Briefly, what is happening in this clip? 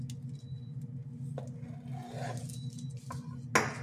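Steady low hum of a Ninja dual-basket air fryer running.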